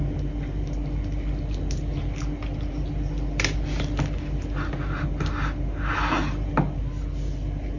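Kitchen knife cutting through a soft cream cake and tapping the wooden cutting board: a sharp knock about three and a half seconds in, a soft scraping as the blade draws through, and a second knock about six and a half seconds in, all faint over a low steady hum.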